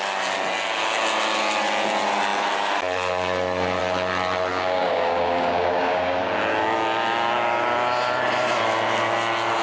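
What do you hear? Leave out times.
Racing motorcycle engines at high revs, pitch rising and falling as the bikes accelerate, shift and brake through the corners.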